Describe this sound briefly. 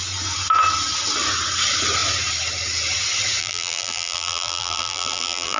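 Vegetables with green peas sizzling in a nonstick kadai as a spatula stirs them, with about five sharp knocks of the spatula against the pan.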